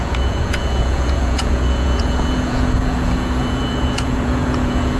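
Low steady outdoor rumble with a faint steady hum joining about one and a half seconds in, and a few light clicks.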